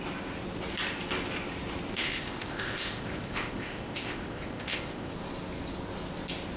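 Thin pancake with a crispy edge crackling as it is torn apart by hand, a handful of sharp crisp crackles over a faint steady hum.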